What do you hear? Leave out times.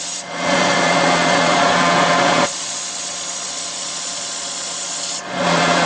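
Tormach PCNC 770 CNC mill spindle running at 9600 RPM while a 1/8-inch four-flute end mill cuts slots into the face of an enclosure box.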